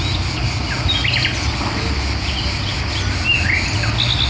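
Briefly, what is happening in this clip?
Many small birds chirping, with short calls and little trills scattered over a steady outdoor background noise.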